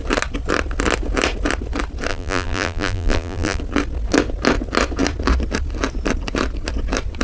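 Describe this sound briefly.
Close-miked crunching and chewing of dry white chalk, a rapid run of crisp crackles.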